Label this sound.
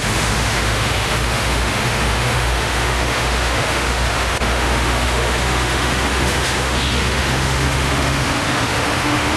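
hiss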